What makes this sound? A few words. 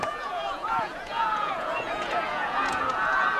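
crowd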